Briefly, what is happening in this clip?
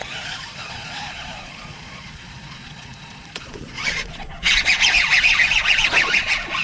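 Baitcasting reel.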